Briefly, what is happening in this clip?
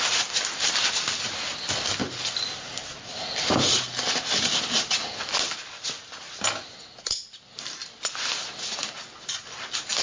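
Brown kraft paper crinkling and rustling as hands wrap and tie a paper-cased firework shell with string, with irregular small clicks and knocks of handling on the bench.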